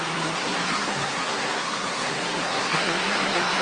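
Model Class 26 diesel locomotive running along the track, giving a steady, even noise of its motor and its wheels on the rails.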